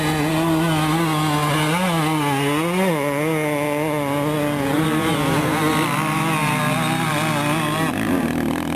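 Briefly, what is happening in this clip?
Two-stroke 250 dirt bike engines revving hard and easing off again and again, the pitch rising and falling, as riders climb a steep dirt hill.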